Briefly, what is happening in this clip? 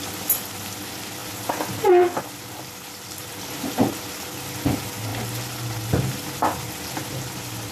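Sliced onions sizzling steadily in hot oil in a kadhai, with a scattering of sharp clicks and knocks as small spice bowls are handled and set down.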